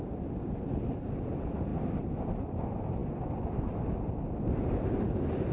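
Wind rushing over the microphone of a selfie-stick camera in flight under a tandem paraglider: a steady low rumbling rush with no breaks.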